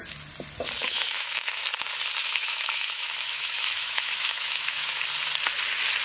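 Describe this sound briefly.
Chopped garlic frying in oil in a wok, with a metal spatula scraping and clicking against the pan as it is stirred.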